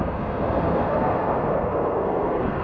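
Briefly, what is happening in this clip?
Surf and whitewater rushing around a paddleboard riding a wave in, with wind on the microphone of a GoPro mounted on the board.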